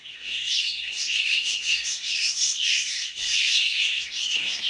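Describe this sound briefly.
A flock of budgerigars chattering and warbling together in dense, continuous twittering, the breeding-season chatter that budgie keepers play to bring birds into breeding condition.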